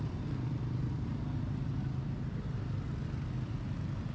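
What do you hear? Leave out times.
Street traffic: motorcycle and tricycle engines running and passing by over a steady road rumble.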